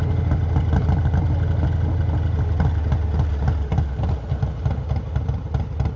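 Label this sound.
motorcycle engine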